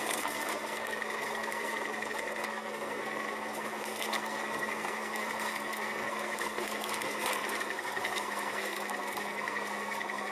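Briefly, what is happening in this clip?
Car driving on a snow-covered road, heard inside the cabin: a steady engine and road hum with a constant low tone and faint ticks here and there.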